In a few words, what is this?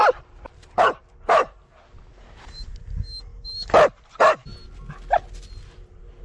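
dog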